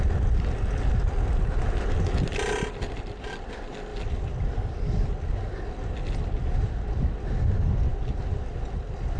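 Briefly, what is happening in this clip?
Wind buffeting an action camera's microphone on a moving road bicycle, a low rumble that swells and eases as the bike rolls along the asphalt.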